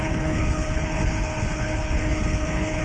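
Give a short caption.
Small electric FPV plane's 2300 kV motor and 7-inch prop heard from the onboard camera.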